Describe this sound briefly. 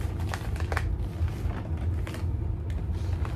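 Plastic pouches of Craisins dried cranberries crinkling as they are handled and turned over, in scattered bouts with quieter stretches between, over a steady low hum.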